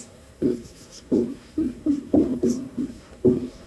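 Whiteboard marker writing on a whiteboard: a quick run of short, squeaky strokes with brief pauses between letters.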